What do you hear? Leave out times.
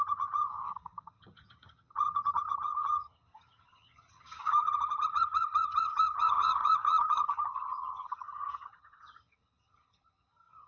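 Zebra dove (perkutut) calling in the harsh kerot (ngerot) style.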